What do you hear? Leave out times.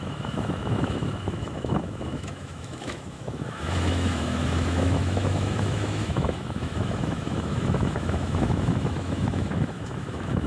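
Motorcycle running along at road speed, its engine mixed with steady wind and road noise.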